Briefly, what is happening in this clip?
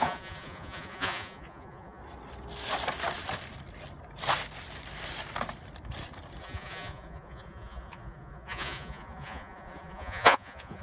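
Rummaging through a dumpster: black plastic trash bags crinkling and rustling, with many sharp knocks and clunks as boxes and debris are shifted.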